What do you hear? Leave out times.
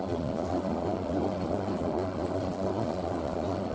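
Hotpoint 9530 front-loading washing machine tumbling its drum in the wash, with water sloshing and the motor humming.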